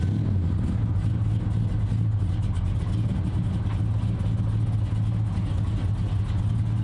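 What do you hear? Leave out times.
V8 engine of a 1970 Plymouth Superbird muscle car running at a steady, loud idle.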